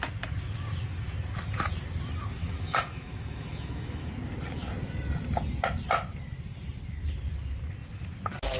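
Live catfish and snakeheads in buckets of water flapping now and then, giving a handful of sharp slaps and knocks against the plastic over a low steady rumble. The loudest knock comes about three seconds in, and two more come close together near six seconds.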